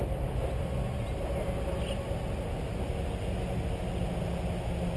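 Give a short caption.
Steady low rumble of a distant motor.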